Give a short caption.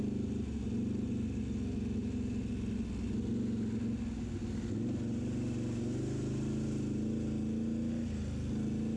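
ATV engine running at a steady trail pace, heard close up from a camera mounted on its rack, with small rises and falls in pitch as the throttle eases and opens.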